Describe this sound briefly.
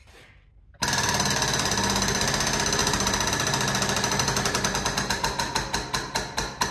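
Air-over-hydraulic pump running in two bursts, its air motor pumping rapidly.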